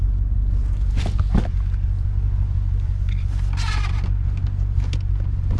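Audi 4.2 V8 idling with a steady low rumble through its exhaust, which is fitted with a cut-off valve ahead of the rear silencers. Two light knocks come about a second in.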